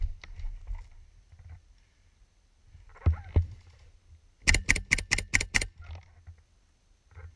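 A quick string of about seven sharp airsoft shots, roughly seven a second, muffled by a waterproof camera housing. Two dull knocks come a second or so before it, with scattered lighter knocks around.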